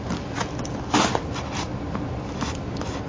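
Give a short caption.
Scissors slitting the packing tape along the seam of a cardboard box: scattered snips and scrapes.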